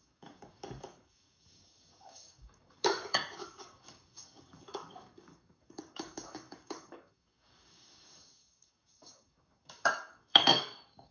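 A plastic measuring cup scooping and scraping sugar in a sugar canister, in several short bouts of scraping and knocking, with two louder clinks near the end.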